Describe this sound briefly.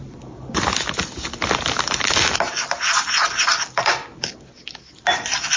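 Kitchen handling sounds in a run of short clips: a utensil stirring and scraping powdered-sugar icing in a bowl, and a knife cutting through puff pastry, with sharp clicks of the utensil and knife against bowl and board.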